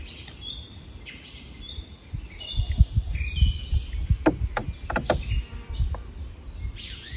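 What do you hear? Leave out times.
Small birds chirping and singing.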